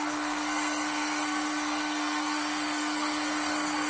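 Electric heat gun running steadily, its fan motor giving a constant hum under a rush of blown air, as it heats a heat-shrink seal band onto a spice-shaker cap.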